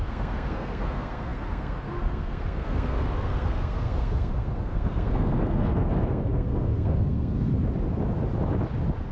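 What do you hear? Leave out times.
Wind noise from airflow over an action camera's microphone in paraglider flight.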